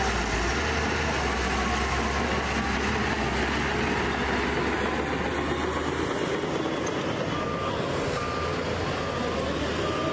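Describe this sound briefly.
Heavy diesel earthmoving machinery running under load, with a low engine note that shifts a few times.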